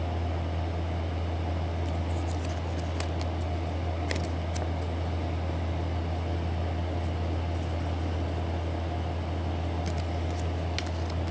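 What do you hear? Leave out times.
Steady low mechanical hum at an even level, with a few faint clicks and crinkles from plastic nail-sticker sheets being handled.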